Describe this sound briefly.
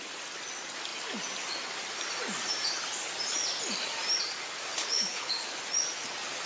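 Tropical rainforest ambience: a steady hiss of rain, with many short high bird chirps scattered throughout.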